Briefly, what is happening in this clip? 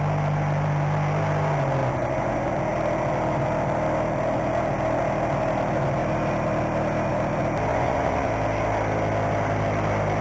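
1972 Ski-Doo TNT 440 snowmobile's two-stroke twin-cylinder engine running under way, loud and steady, its engine note shifting several times as the throttle changes.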